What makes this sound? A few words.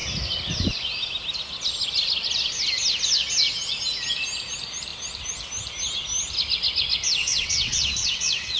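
motorboat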